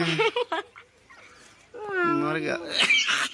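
A man's voice making two long, wavering, drawn-out vocal calls, then a short high squeal near the end.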